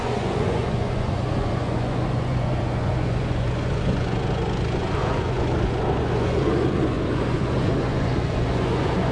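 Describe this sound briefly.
A motor running steadily: a constant low hum under a broad rushing noise, with no breaks.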